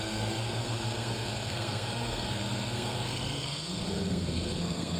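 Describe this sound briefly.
Quadcopter's electric motors and propellers, heard from on board, running steadily with a whine of several tones.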